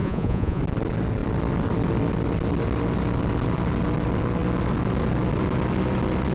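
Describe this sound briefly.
Suzuki SV650's V-twin engine pulling at highway speed, mixed with heavy wind rush.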